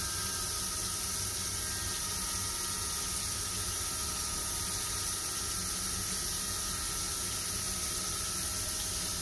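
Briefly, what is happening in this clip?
Haas UMC-500SS five-axis CNC mill drilling small holes into a C101 copper slug with a 0.149-inch drill under flood coolant: a steady spray hiss with a steady spindle whine.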